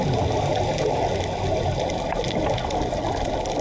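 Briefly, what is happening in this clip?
Muffled underwater noise picked up through a GoPro's waterproof housing: a steady rushing of water and divers' exhaled bubbles with scattered faint clicks.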